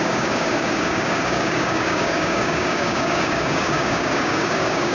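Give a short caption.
EFI VUTEk HS100 Pro wide-format UV-LED inkjet printer running while printing, a steady mechanical hum and whir with a few faint held tones and no breaks.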